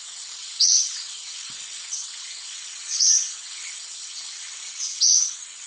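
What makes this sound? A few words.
bird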